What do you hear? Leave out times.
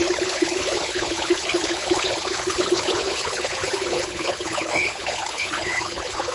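Steady trickling, water-like ambience with a fine crackling texture, and a few faint, short bird-like chirps now and then.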